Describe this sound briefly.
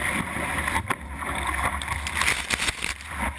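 Seawater rushing and splashing around a surfboard-mounted camera as the board rides through whitewater and is paddled, with wind rumbling on the microphone.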